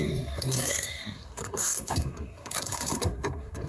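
Ratchet wrench clicking in short, irregular strokes as it turns out a metal mounting nut, with a short creak falling in pitch at the start.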